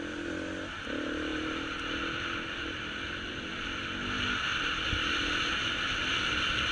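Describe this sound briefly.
Beta 350 enduro motorcycle engine revving up and down as the bike is ridden over a rough dirt trail, with a few sharp knocks and clatter from the bike over bumps.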